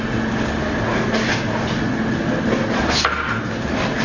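Knife slicing beef on a cutting board, the blade knocking against the board a few times at uneven intervals.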